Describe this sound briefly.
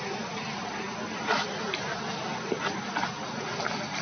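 A steady, high-pitched insect chorus holding one tone, over a low background hiss.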